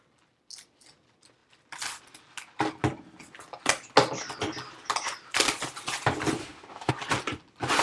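Cellophane shrink wrap being cut and torn off a cardboard trading-card box, crinkling in a string of uneven bursts that start about one and a half seconds in, after a few faint clicks.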